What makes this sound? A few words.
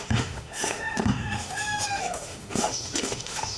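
rooster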